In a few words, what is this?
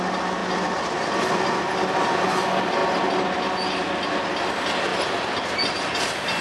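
freight train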